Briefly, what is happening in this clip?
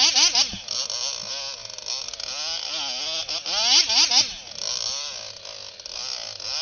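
A 2000 Kawasaki KX80's two-stroke engine being ridden off-road, its pitch sweeping up and down over and over as the throttle is opened and closed.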